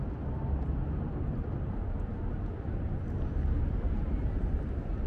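Outdoor city ambience: a steady low rumble of distant traffic.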